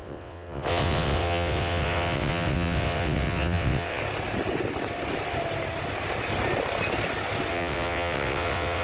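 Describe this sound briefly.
Diesel engines of a Mahindra 475 DI and a John Deere 5045D tractor running steadily under load while pulling cultivators.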